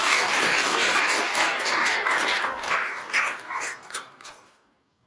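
Congregation applauding, thinning to a few last claps and dying away about four seconds in.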